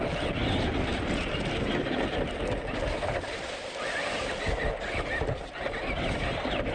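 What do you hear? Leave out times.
Traxxas Rustler 4x4 RC truck driving hard off-road, heard close up from on board: its electric motor whines, rising in pitch as it speeds up and easing off now and then, over the steady rumble and rattle of the tyres and chassis on dirt and leaf litter.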